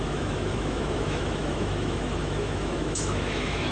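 Steady low hiss of room tone with no speech, and one brief soft hiss about three seconds in.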